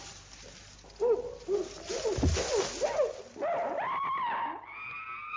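Chimpanzees hooting and then screaming loudly, with a crash and clatter about two seconds in, over the hiss of an old film soundtrack.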